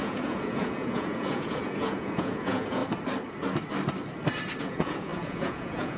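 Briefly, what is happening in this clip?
Replica of Stephenson's Rocket steam locomotive running past with its passenger wagon: wheels clicking and clattering over the rails, with steam hissing.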